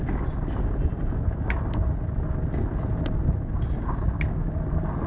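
Steady low background rumble, with a few faint clicks and taps as an iPod touch is slid and pressed into a plastic Peel 520 adapter case.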